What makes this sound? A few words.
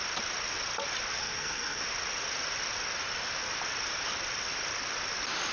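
tamping pole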